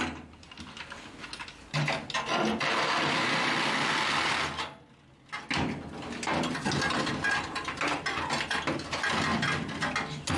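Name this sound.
cordless drill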